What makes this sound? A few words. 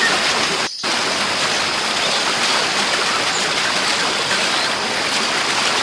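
waterfall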